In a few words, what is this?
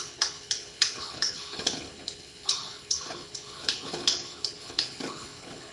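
cooking pot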